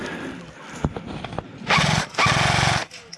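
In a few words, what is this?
airsoft gun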